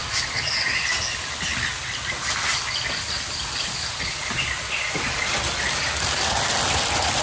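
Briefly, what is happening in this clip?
Outdoor ambience of insects trilling and birds chirping, faint and steady.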